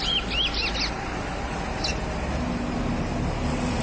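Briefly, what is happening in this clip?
Young chestnut-bellied seed finch (curió) singing phrases of quick high notes, on and off throughout.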